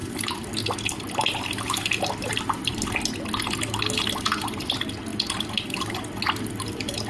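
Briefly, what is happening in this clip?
Steady running water, trickling and splashing with many small drips.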